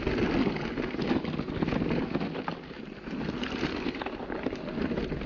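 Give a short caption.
Nukeproof Megawatt electric mountain bike descending a rough dirt-and-stone trail: continuous rumble of the tyres with rattling and clattering from the bike over the bumps.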